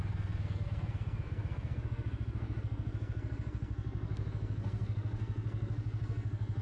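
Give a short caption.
Bajaj Avenger 180's single-cylinder engine running at a steady, low-revving pace while riding over a rough dirt track.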